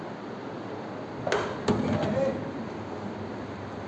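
A wall-mounted electric fan being gripped and adjusted by hand: two sharp clicks or knocks less than half a second apart, about halfway through, over a steady background hum.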